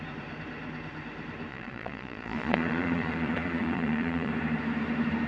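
Hyundai Robex 215 crawler excavator's diesel engine running steadily. About two and a half seconds in, the sound jumps clearly louder, with a stronger, deeper hum.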